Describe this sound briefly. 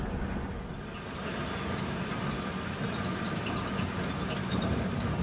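Intercity bus engine droning steadily with road and tyre noise inside the cab of the coach running on a wet highway.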